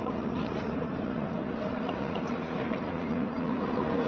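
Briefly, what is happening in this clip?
Steady background rumble with a faint hum. A few faint clicks come from the plastic wiring connectors being handled.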